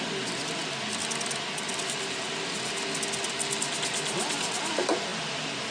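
Trigger spray bottle squirting liquid onto a rusty hand vise in quick bursts, over a steady background hiss. There is one sharp click near the end.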